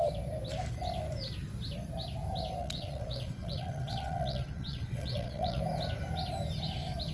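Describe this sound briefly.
Caged decoy spotted dove cooing repeatedly in short phrases.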